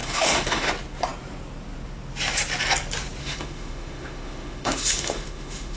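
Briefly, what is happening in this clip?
Plastic fast-food dessert packaging being handled: scattered clicks, crinkles and scrapes as the dome lid comes off a caramel sundae cup and the cup is picked up.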